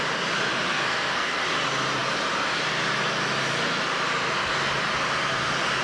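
Steady hiss over a low, even engine drone.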